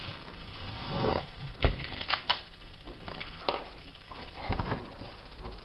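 Fabric being folded and pressed flat by hand on a table: soft handling rustle with a few light taps and clicks.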